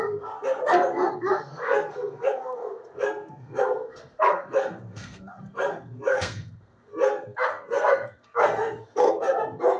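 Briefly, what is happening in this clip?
Shelter dogs barking almost without pause, many barks overlapping one another.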